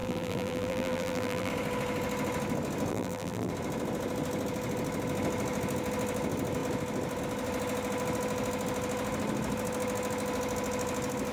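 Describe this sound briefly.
Engine of a wooden river ferry boat running steadily under way, a loud even drone holding one pitch.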